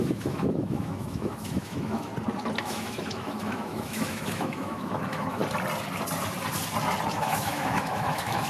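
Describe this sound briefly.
Yanmar 40 hp marine diesel starting from cold after preheating: a high steady beep.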